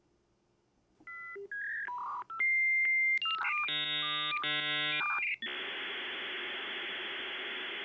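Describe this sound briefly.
Dial-up modem connecting: a dial tone, a quick run of touch-tone dialing beeps, a short pause.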